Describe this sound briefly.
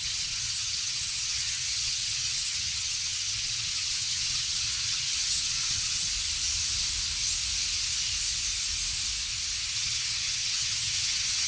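Steady hiss from a huge flock of common starlings.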